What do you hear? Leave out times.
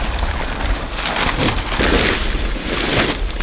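Tent zippers pulled and nylon tent fabric rustling in several separate strokes.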